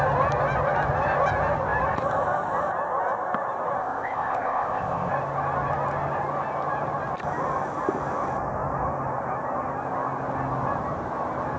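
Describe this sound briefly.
A large flock of Canada geese honking all at once as it takes flight.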